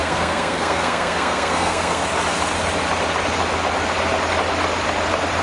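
Dump truck's diesel engine running steadily as the tipper bed is raised to dump sand: a low, even engine hum under a steady hiss.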